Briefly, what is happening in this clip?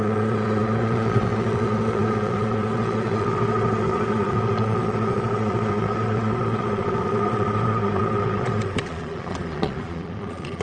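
Mercury 85 hp outboard motor running slowly on a speedboat.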